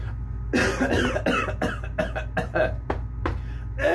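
A man's coughing fit: a quick run of short, loud coughs starting under a second in and going on to the end.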